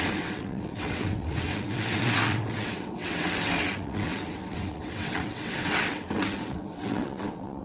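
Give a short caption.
Foam-soaked sponges squeezed and kneaded by hand in a tub of thick soap suds, giving repeated wet squelches in an irregular rhythm.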